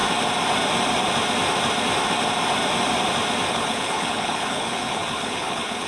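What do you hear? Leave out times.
Television static from a TV with no signal: a steady hiss that slowly fades away.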